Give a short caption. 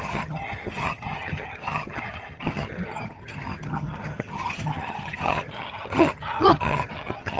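Pit bull growling while gripping and tugging a wooden stick in its jaws, with many short clicks and scrapes mixed in.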